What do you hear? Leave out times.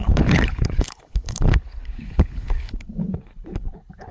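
Muffled underwater sound of lake water around a submerged camera.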